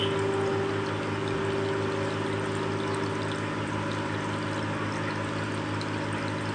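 Aquarium water running steadily, a rushing, trickling sound over a low steady hum.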